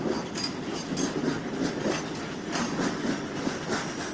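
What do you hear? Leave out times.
Goods train wagons rolling past close by, a steady rumble with repeated clicks of wheels over the rails.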